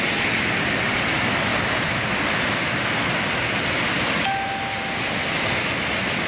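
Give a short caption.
Water pouring over a weir in heavy flow: a loud, steady rush of white water.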